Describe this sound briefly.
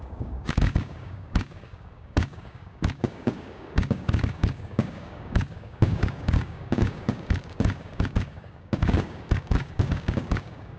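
Aerial fireworks display.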